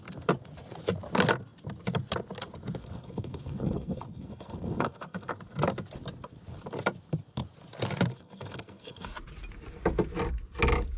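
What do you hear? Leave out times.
Irregular clicking, clinking and knocking as a seatbelt retractor assembly is unbolted and worked out of a pickup truck's door-pillar trim: tools and the belt's metal and plastic parts being handled.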